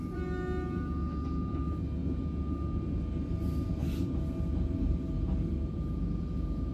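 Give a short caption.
Alstom Comeng electric suburban train heard from inside the carriage, with a steady low rumble and a thin steady high tone.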